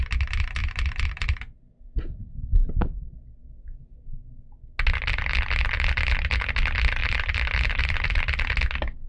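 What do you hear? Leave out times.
Rapid typing on an INKC65 mechanical keyboard fitted with CIY Asura switches and Domikey Productivity keycaps: a dense clatter of keystrokes in several runs that stop and start abruptly.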